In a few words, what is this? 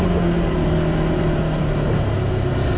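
vehicle engine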